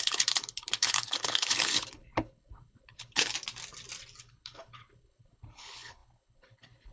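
Trading cards and their packaging handled on a tabletop: a dense run of rapid crackling clicks for about two seconds, a shorter run about three seconds in, then a few faint taps and a soft rustle.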